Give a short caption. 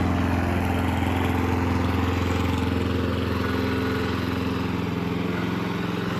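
Small single-cylinder lawn mower gasoline engine running steadily on a homemade remote-controlled mower as it drives across the grass, a continuous even engine hum with slight shifts in pitch.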